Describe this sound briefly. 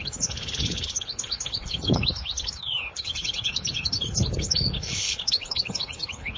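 Goldfinch hybrid singing: a long string of rapid twittering trills and buzzy notes in phrases broken by short pauses, over a low wind rumble.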